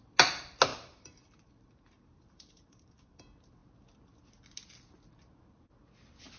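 Plate-side handling of a crispy rice-paper omelette: two sharp clicks within the first second, then faint scattered ticks and soft rustling as a cut half is picked up.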